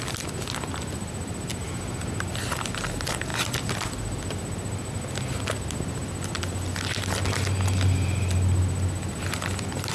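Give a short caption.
Plastic-sleeved pages of a card album being turned and handled: irregular crinkling rustles and soft clicks.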